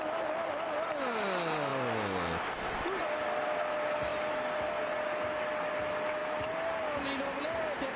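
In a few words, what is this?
commentator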